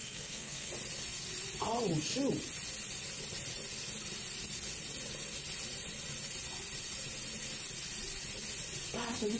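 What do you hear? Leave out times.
A steady high hiss.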